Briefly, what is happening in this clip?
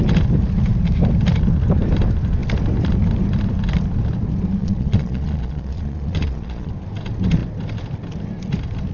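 Wind buffeting the microphone during a bicycle ride: a steady low rumble, with irregular knocks and rattles throughout.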